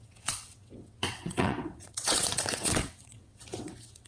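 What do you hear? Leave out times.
Glitter slime squeezed from a piping bag and worked by hand, making sticky crackling and popping with scattered clicks.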